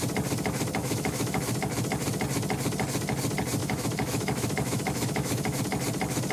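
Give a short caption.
Steam engine of the steam launch Victoria running steadily: a fast, even mechanical beat over a constant hiss.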